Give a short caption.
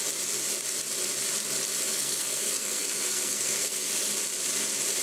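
Meat sizzling steadily as it fries on a hot cast-iron griddle plate: chicken pieces, beef steaks and sausages.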